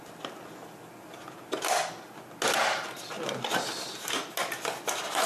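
Paperboard retail box being opened by hand: a few faint clicks, then loud rasps of the cardboard flap being pulled open about one and a half seconds in, followed by a run of scraping and tapping as the inner box slides out.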